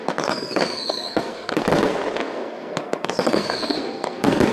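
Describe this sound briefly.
Fireworks display: aerial shells going off in a rapid string of sharp bangs and crackling.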